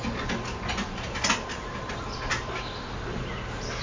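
Payphone keypad buttons and handset clicking faintly as a number is dialled: a handful of short, sharp clicks, the loudest about one and a half seconds in.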